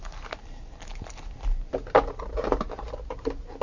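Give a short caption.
Foil wrappers of Donruss Optic baseball card packs crinkling and rustling as the packs are lifted out of a cardboard hobby box and squared into a stack.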